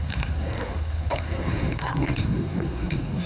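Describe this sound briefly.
Beyblade top parts being handled and twisted together by hand: a dozen or so sharp, irregular plastic-and-metal clicks.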